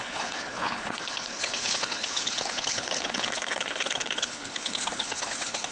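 A young Campbell's dwarf hamster making rapid runs of sharp, quick clicks, with a brief pause near the end. It is the noise the owner is unsure about: plain vocalizing, or a sign of a respiratory condition. A single sharp knock comes at the very start.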